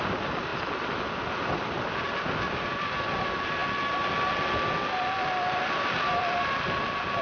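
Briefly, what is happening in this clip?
Veteran Lynx electric unicycle riding along a paved road: a steady rush of wind and tyre noise, with a thin high whine from the hub motor held steady throughout.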